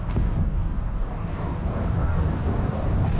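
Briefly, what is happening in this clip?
Steady low rumble of road traffic, with vehicles passing in swells and wind on the microphone.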